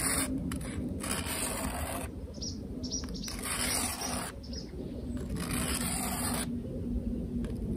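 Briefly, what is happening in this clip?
Bushcraft knife's bevelled edge pushed slowly across a diamond sharpening plate.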